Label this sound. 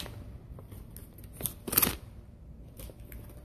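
plastic wrapper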